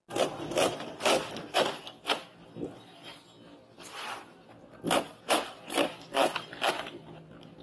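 A billhook blade, hand-forged from truck leaf-spring steel, slashing through the leaflets of a coconut palm frond. There are two runs of about five quick cuts, roughly two a second: the first starts about half a second in, and the second comes just past the middle.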